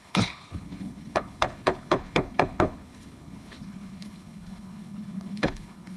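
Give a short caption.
Hammer blows.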